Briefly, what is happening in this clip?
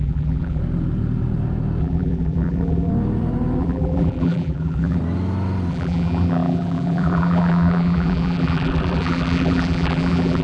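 Honda CBR1000's inline-four engine running while the motorcycle is ridden, its revs rising and falling several times.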